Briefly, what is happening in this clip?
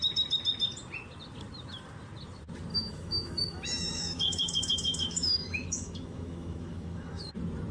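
Small backyard songbirds chirping in short bursts of high calls and quick trills.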